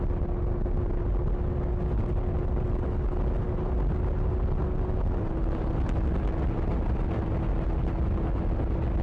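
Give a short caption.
A Honda CB650R's inline-four engine accelerates hard from a near standstill under full throttle, revving up through the gears. There are five upshifts, each a sudden drop in pitch, and they come further apart as speed climbs. A heavy wind rush on the onboard microphone builds with the speed.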